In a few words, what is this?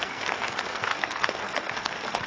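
applause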